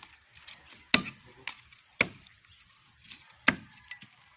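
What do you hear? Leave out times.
A machete chopping into the base of a slender tree trunk to fell it.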